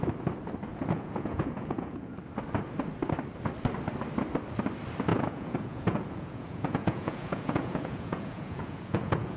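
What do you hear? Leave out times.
Aerial fireworks shells bursting in a rapid, near-continuous barrage of bangs and crackles, with low rumbling echoes.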